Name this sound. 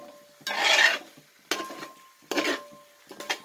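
stirring pot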